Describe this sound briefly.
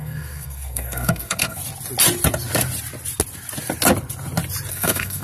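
Scattered metal clinks and knocks of hands and parts working on a car's stripped steel dashboard support frame.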